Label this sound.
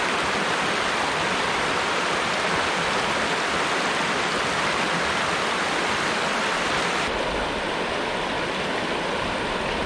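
stream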